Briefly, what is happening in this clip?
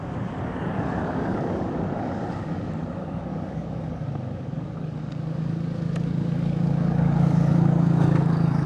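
Road traffic passing close by.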